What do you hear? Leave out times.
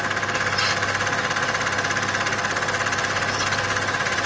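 Steady mechanical whirr and rattle of a cine film projector running.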